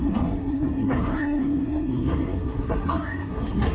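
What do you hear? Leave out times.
JR 205-3100 series electric train running, heard from inside the passenger car: the traction motor and gear whine rises steadily in pitch as the train gathers speed, and the wheels clack over rail joints.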